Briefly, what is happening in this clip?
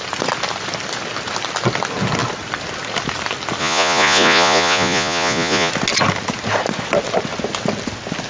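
Light rain pattering on leaves.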